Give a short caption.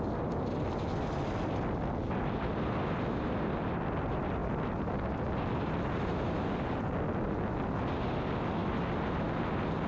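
Steady, loud wind rush and rumble on the camera's microphone from moving fast downhill, an even noise that hardly changes.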